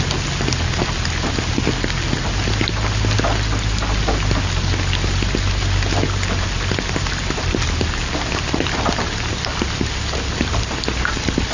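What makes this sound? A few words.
rain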